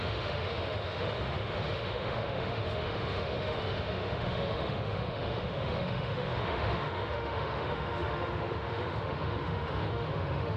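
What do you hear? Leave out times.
Ilyushin Il-76MD's four Soloviev D-30 turbofans running at power on the runway during a pre-take-off engine warm-up: a loud, steady jet noise with several whining tones.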